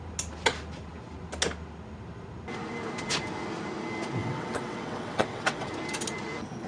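Sharp metal clinks of steel tongs and a hot steel chopper blade being pulled from an electric heat-treat oven and clamped in a bench vise. From about three seconds in, a steady high whine and hiss run under the clinks.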